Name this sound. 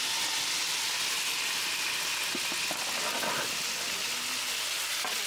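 frying masala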